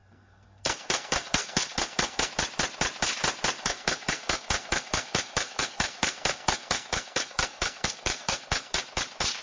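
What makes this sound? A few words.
rifle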